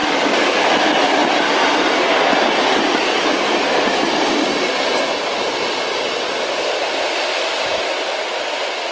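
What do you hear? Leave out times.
Express passenger train behind an EP07 electric locomotive running through at speed.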